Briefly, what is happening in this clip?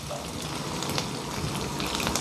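Turkey berries, shallots, green chillies and garlic sizzling in sesame oil in a nonstick frying pan: a steady hiss full of small crackles.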